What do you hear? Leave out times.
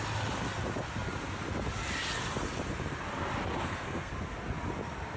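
Wind buffeting the microphone over the rumble of a ride in an open golf cart, with frequent small knocks and jolts.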